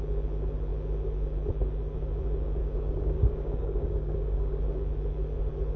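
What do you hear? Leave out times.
Steady low rumble with a constant hum, typical of a rooftop webcam's microphone, broken by a few soft knocks.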